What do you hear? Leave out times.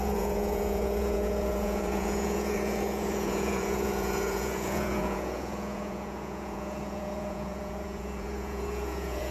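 Engine of a construction machine running steadily at idle, a constant low rumble with a steady hum.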